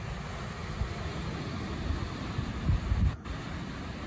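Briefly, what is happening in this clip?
Wind buffeting a phone microphone in uneven gusts, over the steady rush of surf breaking below.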